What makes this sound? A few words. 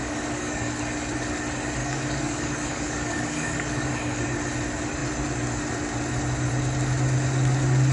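hum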